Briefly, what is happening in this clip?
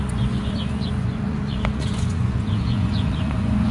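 A steady low mechanical hum.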